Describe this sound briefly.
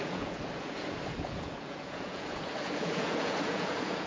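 Steady rush of sea surf and wind, with wind buffeting the microphone.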